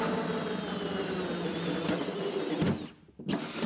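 Cordless drill turning a 4-inch Starrett hole saw on slow speed, cutting through an aluminum truck bed with a steady motor whine and grinding. The drill stops about three seconds in, then runs in two short bursts near the end.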